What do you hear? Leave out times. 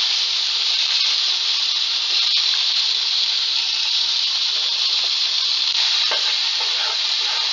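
Diced tomato, onion and dry coconut sizzling in oil in a frying pan, stirred with a wooden spatula that scrapes the pan now and then.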